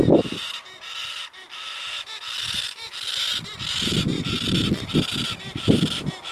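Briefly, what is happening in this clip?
Galahs' harsh, continuous screeching.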